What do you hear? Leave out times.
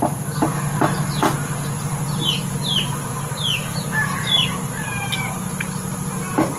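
Birds chirping.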